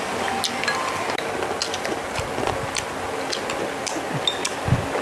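Irregular light clicks and taps of chopsticks against ceramic bowls and plates while people eat.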